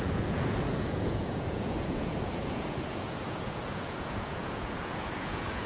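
Pacific surf breaking and washing up a sandy beach, with wind on the microphone. It is loudest near the start and eases off gradually.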